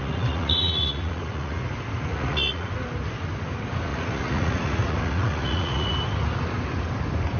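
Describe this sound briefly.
Road traffic running steadily, with several short vehicle horn toots.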